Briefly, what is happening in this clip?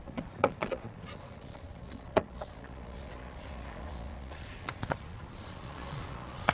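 Plastic cabin-air-filter cover clicking into place behind a car's glovebox.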